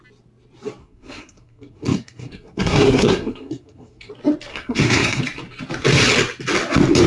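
Brown kraft-paper wrapping on a package being cut with a knife and torn open: several bursts of paper crinkling and tearing, starting about two and a half seconds in and loudest near the end.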